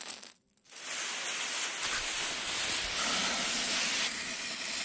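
Hand-held smoke bomb hissing steadily as it pours out smoke, the hiss coming in about a second in after a brief sharp sound at the start.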